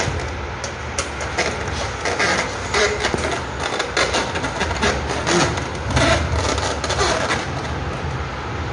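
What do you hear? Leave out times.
Metal clicks and scrapes of a screwdriver turning the bolts that fix the blades to a ceiling fan's motor housing, over a steady low hum.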